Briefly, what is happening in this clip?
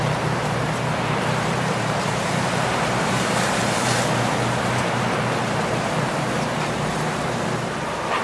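Boat engine running steadily, with water rushing and wind on the microphone.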